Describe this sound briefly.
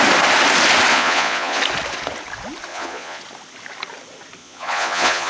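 A long yell.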